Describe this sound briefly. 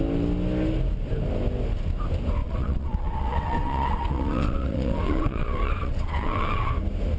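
2006 BMW M5's V10 engine, heard from inside the cabin, revving up and falling back over and over as the car is driven hard. The tires squeal repeatedly through the turns.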